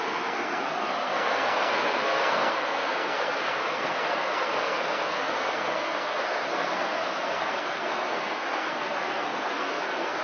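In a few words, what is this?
river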